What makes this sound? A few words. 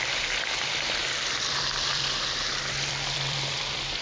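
frying oil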